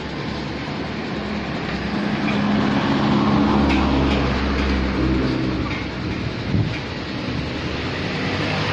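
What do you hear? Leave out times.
Street traffic: motor vehicle engines passing and running close by, swelling and fading with pitch that shifts up and down.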